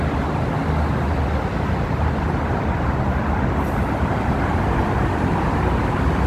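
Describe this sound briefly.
Steady low rumble and hiss of road traffic, echoing in an underground tram stop that lies beneath the roadway.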